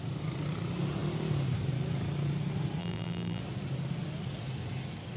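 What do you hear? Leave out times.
Road traffic: a steady low rumble of passing vehicle engines.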